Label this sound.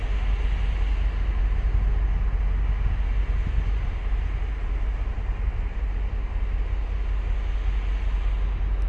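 diesel locomotive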